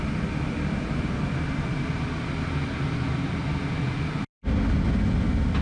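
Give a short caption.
Steady rumble and hum inside a passenger train carriage, with a faint steady high whine.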